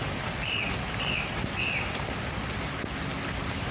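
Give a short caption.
Songbird singing about five short phrases of quickly repeated high notes, with pauses between them; the uploader takes the singer for a nightingale.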